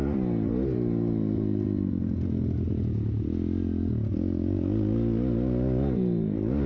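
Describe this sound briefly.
Thumpstar 140cc pit bike's single-cylinder four-stroke engine ridden hard, revving up and dropping back again and again through the laps.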